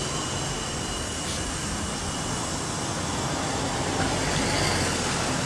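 Low, steady outdoor street noise of road traffic, swelling slightly about four to five seconds in.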